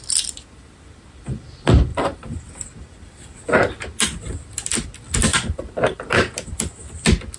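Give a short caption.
Plastic LEGO bricks being handled and pressed together: scattered sharp clicks and small knocks.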